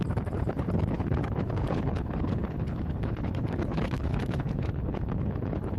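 Wind buffeting the microphone on a speeding jet boat, over the steady noise of the boat's engine and rushing water.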